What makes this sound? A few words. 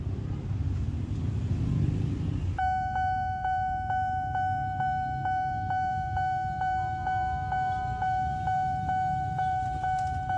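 crossing bell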